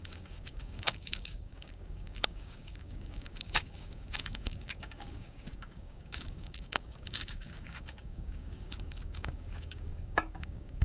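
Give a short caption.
Brittle shell of a roasted chestnut being cracked and peeled off by hand.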